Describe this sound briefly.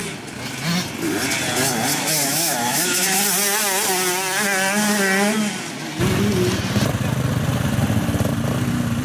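Enduro motorcycle engines revving up and down as the bikes ride through turns on a dirt-and-grass course, the pitch rising and falling with the throttle.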